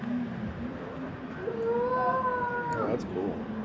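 A high, drawn-out vocal call held on one pitch for about a second and a half, starting just under two seconds in and falling away at its end, over the murmur of a busy hall.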